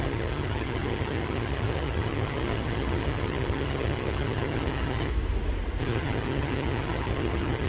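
A green crayon scratching on paper in quick back-and-forth strokes, over a steady low rumble that swells for a couple of seconds about four seconds in.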